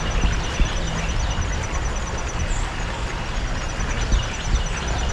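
Outdoor creekside ambience: wind rumbling on the microphone over a steady rush, with one faint high bird-like chirp about halfway through.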